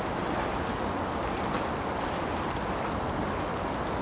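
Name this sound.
waterside ambience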